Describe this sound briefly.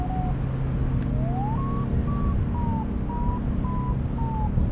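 Paragliding variometer beeping.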